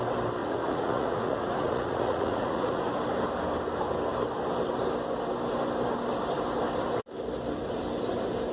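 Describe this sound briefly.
Steady hum and hiss of aquarium fish-room equipment: air pumps running and aeration bubbling in the tanks.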